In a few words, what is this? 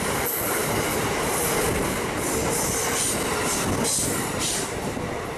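passenger train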